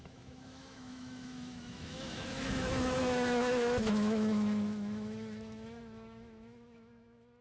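A rally car passing at speed on a gravel stage: its engine is held at high, steady revs with a rushing noise from the tyres on loose gravel. The sound builds to its loudest about halfway through, drops slightly in pitch as the car goes by, then fades away.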